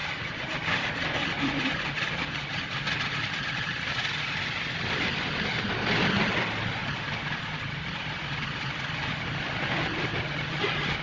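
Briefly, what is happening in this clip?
Large wood lathe running with a steady motor hum while a hand-held turning tool cuts into the spinning wooden vase blank, a continuous scraping cut as shavings come off.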